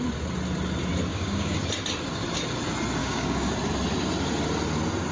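Small Hino fuel tanker truck's diesel engine running as the truck drives along the road: a steady low engine noise.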